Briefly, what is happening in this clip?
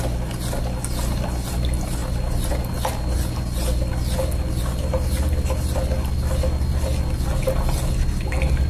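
Silicone spatula stirring used cooking oil into a lye-and-water solution in a plastic basin: faint, repeated soft swishing and scraping strokes, the oil and lye being mixed for homemade soap.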